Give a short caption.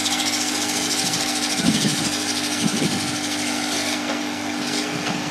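Peugeot car diesel engine driving the large circular blade of a homemade firewood saw.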